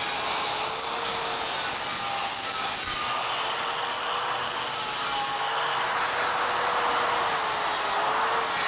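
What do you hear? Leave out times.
DeWalt angle grinder with a 40-grit zirconia flap disc grinding steel.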